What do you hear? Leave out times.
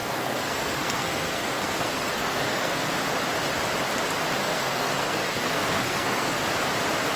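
Steady heavy rain falling on trees, leaves and wet ground, a continuous hiss.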